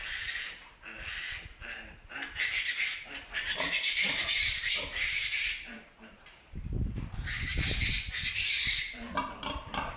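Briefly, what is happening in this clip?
Young piglet squealing over and over in loud, high-pitched cries while held and restrained for handling.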